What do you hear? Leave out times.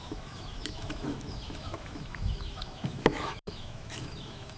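Metal spoon and wooden chopsticks tossing a salad in a bowl, with a few sharp clicks of the utensils against the bowl, over steady chirping of small birds.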